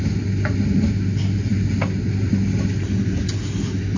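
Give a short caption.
Scraping and clicking of masonry hand work, tools working cement mortar and concrete blocks.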